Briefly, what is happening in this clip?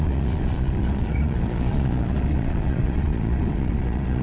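Freight train cars rolling past, a steady rumble of steel wheels on the rails.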